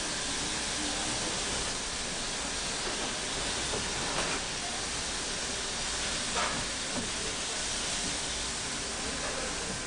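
Steady rushing background noise of a wholesale fish market floor, with two brief sharp sounds about four and a half and six and a half seconds in.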